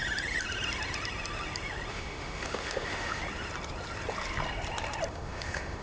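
Spinning reel being cranked to bring in a hooked stocked trout at the shore, with faint scattered clicks and light splashing.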